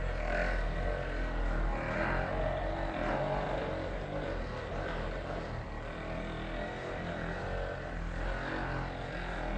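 Percussion massage gun running steadily while pressed against the sole of a socked foot.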